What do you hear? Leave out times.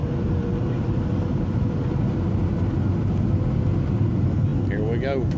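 Steady, loud cabin noise of a Southwest Airlines Boeing 737 in flight, heard from a window seat over the wing. It is a deep roar of jet engines and airflow.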